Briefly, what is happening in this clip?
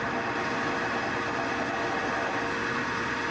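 Sakai ML360 mini metal lathe running steadily with its chuck spinning: an even motor and drive hum with a constant whine.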